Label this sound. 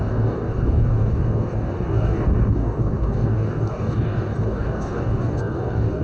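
background rumble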